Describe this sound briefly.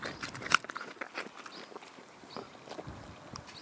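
Polish Lowland Sheepdogs crunching and chewing raw carrots, with irregular sharp crunches throughout.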